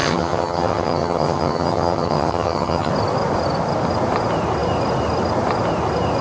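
Outdoor ambience in brushy weeds: a faint, high, pulsing insect trill runs on steadily, with a few short runs of falling bird chirps and a brief rustle near the start.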